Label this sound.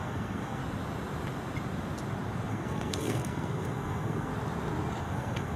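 ambient noise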